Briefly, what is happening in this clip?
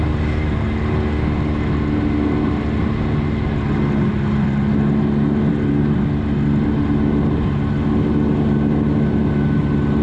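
Off-road vehicle engine running steadily as it is ridden, its pitch shifting a little with the throttle.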